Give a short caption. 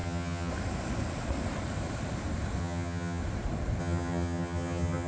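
Wind buffeting the microphone over a steady wash of ocean surf.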